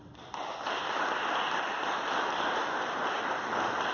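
Audience applause breaks out about half a second in and goes on steadily and densely, after the faint end of the last note.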